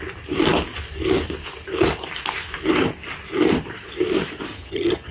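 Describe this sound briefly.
Donkey chewing hay from a feeder tub.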